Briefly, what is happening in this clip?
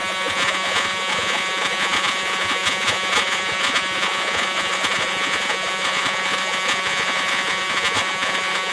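Engines of Harsco maintenance-of-way rail machines idling at an even level, with a constant high whine over the engine noise.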